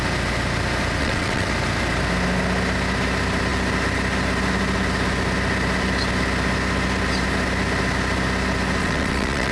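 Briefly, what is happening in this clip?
Single-engine piston airplane's engine and propeller droning steadily, heard from inside the cabin.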